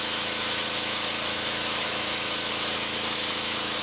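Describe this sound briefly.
Diesel generator engine running steadily at constant speed, brought back to life after its fuel injection pump was refitted, timed and bled.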